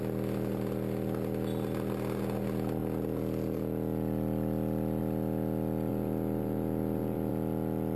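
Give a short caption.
15-inch subwoofer playing a steady 40 Hz test tone.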